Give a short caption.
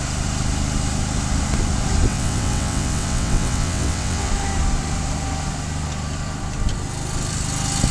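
Walker MC GHS ride-on mower's 16 hp gas engine running steadily as the mower drives over grass.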